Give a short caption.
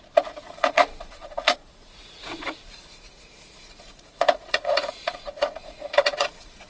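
Scattered sharp clicks, taps and rubbing from a portable radio being handled on a wooden table.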